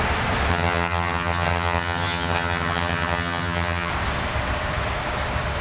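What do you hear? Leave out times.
Outdoor ambience.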